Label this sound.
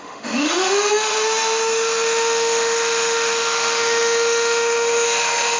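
thickness planer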